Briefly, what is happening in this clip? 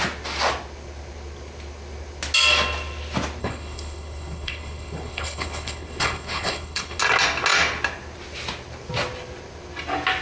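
Scattered light metal clinks and taps of bolts, nuts and washers being handled and fitted at the compressor pump's mounting feet.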